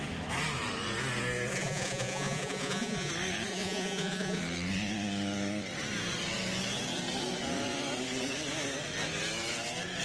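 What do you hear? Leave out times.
Several vintage motocross motorcycles revving and accelerating on a dirt track, engine notes overlapping and rising and falling through the gears.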